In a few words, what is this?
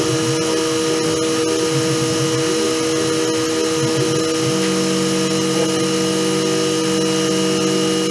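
CNC mill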